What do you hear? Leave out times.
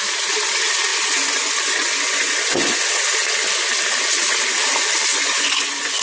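Beef chuck roast searing in the stainless inner pot of an Instant Pot on sauté: a steady sizzle. A few short clicks from a hand seasoning grinder and one brief knock come through over it.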